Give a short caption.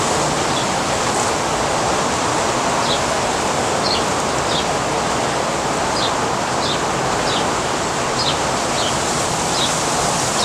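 A steady rushing background noise, with about fifteen short, high chip calls from small birds scattered irregularly through it.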